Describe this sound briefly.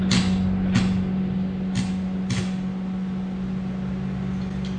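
Arc welder humming steadily while steel gate pipe is welded.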